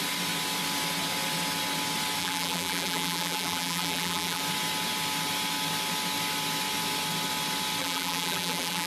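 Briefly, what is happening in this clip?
STUDER S31 cylindrical grinding machine running while grinding a bearing ring.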